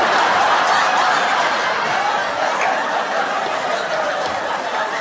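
A group of people laughing, loudest at first and slowly dying down.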